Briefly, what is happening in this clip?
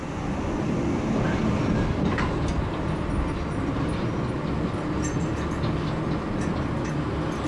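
Train running slowly, heard from on board.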